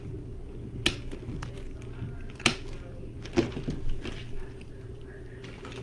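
Cutters snipping pieces off a greenery bush: four sharp clicks spread over several seconds, with some rustling handling in between.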